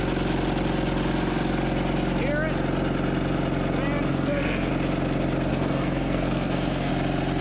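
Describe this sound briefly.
1942 Caterpillar D2 engine running steadily during its pony-engine starting procedure.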